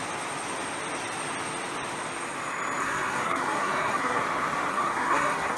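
Steady rushing noise, like air or distant machinery, with no distinct events; it grows somewhat louder about halfway through.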